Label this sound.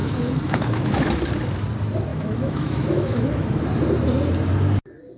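pigeon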